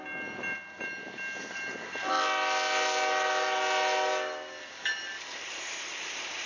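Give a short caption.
Diesel freight locomotive's air horn sounding two blasts for the grade crossing.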